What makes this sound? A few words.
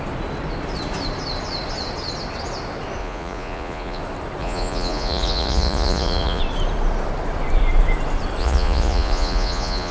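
bird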